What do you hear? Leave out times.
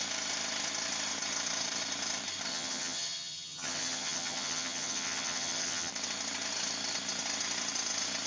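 Pneumatic jackhammer hammering on a steel pin in an excavator's linkage, trying to drive the pin out. It runs in two long bursts.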